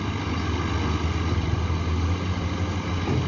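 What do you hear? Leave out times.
Diesel engines of Komatsu hydraulic excavators running steadily at work, a constant low hum.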